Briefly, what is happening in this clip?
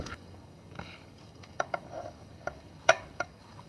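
Dry rice, lentils and split peas pouring and rustling into an aluminium pot, with a dull thump.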